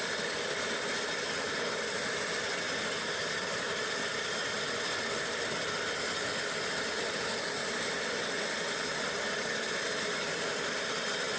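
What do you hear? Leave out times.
Pratt & Whitney PW500-series turbofans of Cessna Citation business jets running steadily on the ground: a constant jet whine over a hiss, with no change in pitch or level.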